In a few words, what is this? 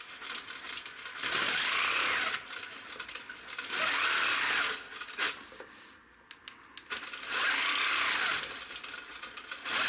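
quilting machine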